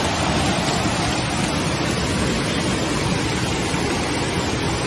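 Floodwater torrent rushing down a street: a loud, steady rushing noise.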